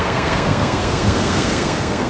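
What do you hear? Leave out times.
Strong tropical wind blowing over a lagoon, with small wind-driven waves washing onto a sandy beach.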